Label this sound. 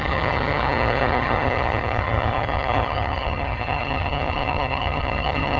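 car engine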